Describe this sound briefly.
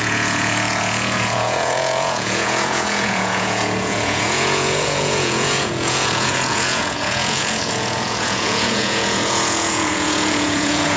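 Square-body Chevy mega mud truck's engine running hard through the mud, revving with its pitch rising and falling repeatedly as the throttle changes.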